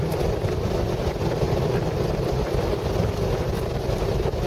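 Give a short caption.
C6 Corvette Z06's 7.0-litre V8 running hard at track speed, heard from inside the cabin with wind and tyre rush.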